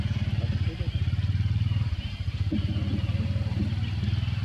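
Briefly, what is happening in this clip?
A small engine idles with a steady low drone.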